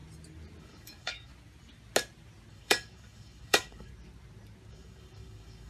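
Cleaver chopping on a wooden cutting board: a couple of light taps, then three sharp chops about three-quarters of a second apart.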